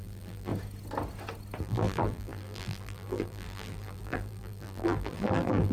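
Scattered knocks and thuds, the loudest a pair about one and a half seconds in and a cluster about five seconds in.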